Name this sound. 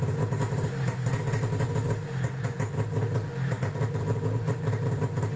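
snowmobile engine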